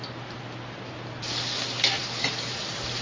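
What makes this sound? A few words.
frying food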